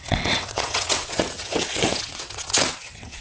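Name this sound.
plastic wrap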